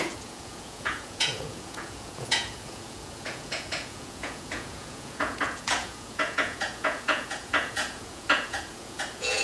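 A pug licking and smacking: a string of short, wet clicks, scattered at first and coming in quick runs in the second half.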